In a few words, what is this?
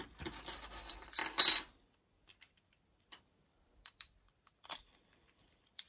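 motor parts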